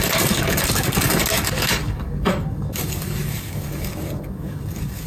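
Thin plastic bag crinkling in a rapid crackle as chocolate chunks are shaken out of it, for about two seconds. Then a softer rustle as cling film is pulled from the roll and stretched over the tin.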